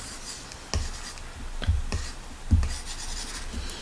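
Stylus tapping and stroking on an iPad's glass screen while drawing edge loops: about five irregular taps, each with a dull low thud.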